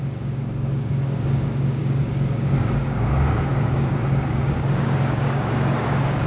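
Lifeboat's diesel engines running at speed with a steady low drone. The rush of water from the bow wave and wake grows louder about two and a half seconds in.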